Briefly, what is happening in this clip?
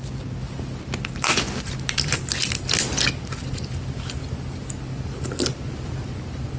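Glossy slime being squeezed, stretched and pressed by hand, giving scattered sticky pops and clicks in short clusters with quiet gaps between.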